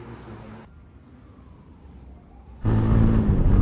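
Motorcycle engine running as the bike rides along, with wind rush, cutting in suddenly and loud about three seconds in after a quieter stretch; its pitch dips slightly just after it starts.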